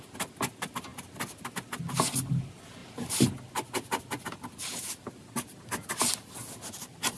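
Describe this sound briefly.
Fine-tip marker pen scratching on paper in quick runs of short hatching strokes, each stroke a brief faint scratch, with short pauses between the runs.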